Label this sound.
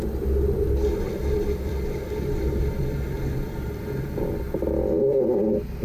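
wind noise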